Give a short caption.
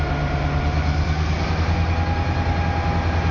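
EMD G16 diesel-electric locomotive's two-stroke, Roots-blown 16-cylinder EMD 567 engine running with a low, pulsing beat.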